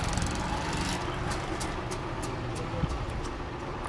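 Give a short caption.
Car engine running with road rumble as the car drives slowly.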